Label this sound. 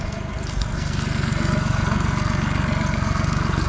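pouring liquid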